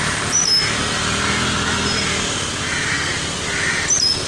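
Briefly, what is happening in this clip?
Motor scooter engine running and fading as it pulls away, while a crow caws repeatedly and a small bird gives a few short high chirps.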